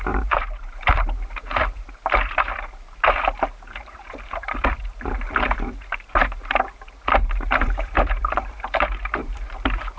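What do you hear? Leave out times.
Water splashing and slapping against a surfboard as it is paddled prone through the chop, heard close from a camera on the board's nose, over a low rumble of water and wind on the microphone.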